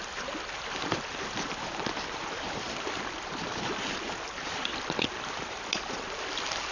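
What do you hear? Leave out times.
Nylon backpack pouch being handled: fabric rustling and a few sharp plastic buckle clicks.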